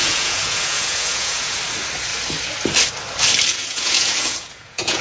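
Frying sizzle in a steel wok as coconut milk goes onto the hot spice paste. About three seconds in, snail shells clatter and clink into the wok in several rattling bursts, with a few more just before the end.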